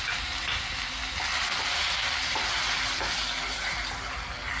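Chopped onions sizzling hard in hot oil in a kadai, just after being dropped in, with a few sharp clicks of a spatula against the pan. The sizzle eases slightly toward the end.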